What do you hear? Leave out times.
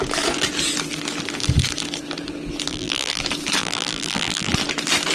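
Crinkling and rustling of baseball-card pack wrappers and box packaging being handled, with three soft knocks spread through it and a faint steady hum underneath.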